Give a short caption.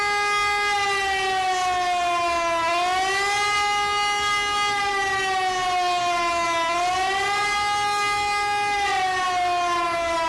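Loud siren-like wailing tone that rises quickly.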